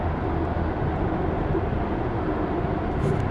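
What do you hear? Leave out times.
Road vehicle in motion heard from inside its cabin: a steady rumble of engine and tyres on the road.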